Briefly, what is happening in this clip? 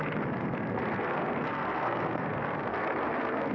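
Loud, continuous roar of a cave-in, with rock and rubble coming down in a cave, on a thin 1930s film soundtrack.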